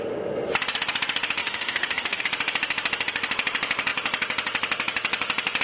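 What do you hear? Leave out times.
Air-over-hydraulic shop press pump chattering in a rapid, even pulse as it drives the ram down to flatten hot steel strips.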